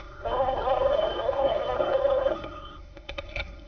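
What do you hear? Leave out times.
Desk telephone ringing in two long rings with a short pause between them.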